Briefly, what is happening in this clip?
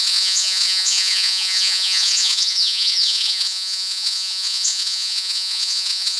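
Outdoor nature ambience: a steady high insect drone with birds repeatedly chirping in short, quick series over it.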